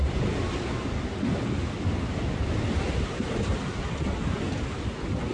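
A steady rushing noise, with scattered low thumps on the microphone.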